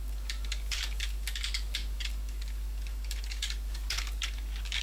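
Typing on a computer keyboard: irregular key clicks in short runs with pauses between them, over a faint steady low hum.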